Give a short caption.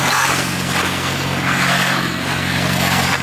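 1/8-scale electric RC buggies racing on a dirt track.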